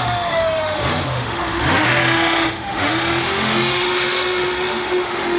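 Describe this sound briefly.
Monster truck engine revving up and down repeatedly.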